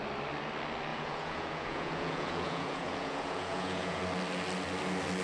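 Two minibikes' small engines running at high revs as they race down the street toward the listener, a steady buzzing drone that grows louder as they come closer.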